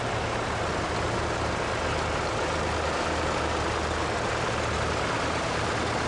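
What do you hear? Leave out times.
Old tractor engines, among them a Ford and a Massey Ferguson, running at low speed as the tractors drive past one after another.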